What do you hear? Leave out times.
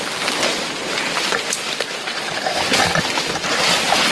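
Footsteps rustling and crackling through forest undergrowth and leaf litter, with irregular sharp snaps of twigs and debris.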